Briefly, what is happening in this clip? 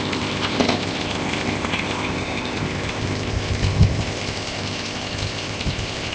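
Fish frying in hot oil.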